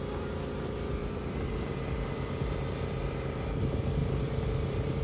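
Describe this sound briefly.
Supreme S220 wake boat's inboard engine running steadily under way at surf-wave speed.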